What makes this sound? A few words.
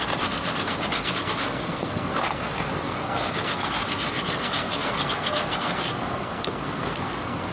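scraping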